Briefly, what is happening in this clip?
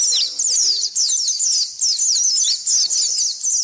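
A flock of white-eyes (pleci) calling noisily.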